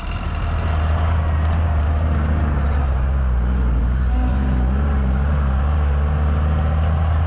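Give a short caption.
An ARO 4x4 off-road vehicle's engine running as it drives.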